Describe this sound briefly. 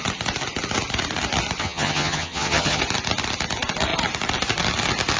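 Ground firework fountains spraying sparks: a dense, rapid crackling over a hiss, holding at a steady level throughout.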